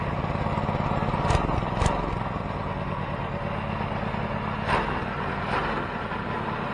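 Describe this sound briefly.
Homemade 424cc inline twin-cylinder engine, built from two coupled Predator 212 single-cylinder engines, running steadily on an engine stand. A few sharp cracks stand out over the engine note.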